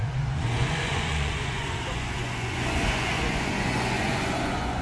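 Classic Nissan Fairlady Z (S30) pulling away and driving past close by, its engine note rising as it accelerates about a second in. It is loudest as it passes, about three seconds in.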